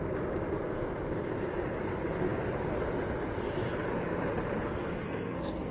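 Steady rushing of wind on the microphone, with road noise, while riding an Apollo Go electric scooter.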